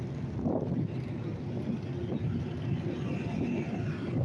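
A car and a touring motorcycle driving past on the street, their engines running with a steady low rumble.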